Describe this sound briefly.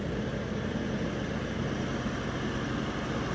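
2015 John Deere 5075 tractor's diesel engine running as the tractor drives around.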